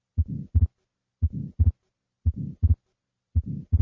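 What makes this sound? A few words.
heart sounds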